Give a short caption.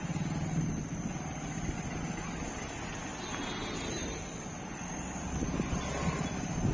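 Motorcycle engine running as it passes along the lane, its note swelling and fading several times.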